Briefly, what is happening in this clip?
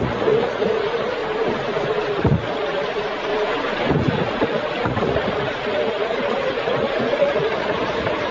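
Axial SCX6 Honcho RC crawler driving through a shallow rocky creek: its electric motor and geared drivetrain whine, wavering in pitch with the throttle, over the wash of water around the tires.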